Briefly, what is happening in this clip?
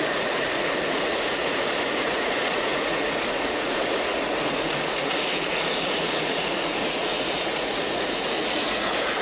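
N gauge model trains running on the layout's track: a steady rolling rattle of small wheels and motors, with light clicks.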